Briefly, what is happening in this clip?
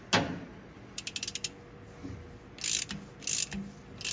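Ratcheting box-end wrench clicking as it unscrews cylinder-head studs on double-jammed nuts.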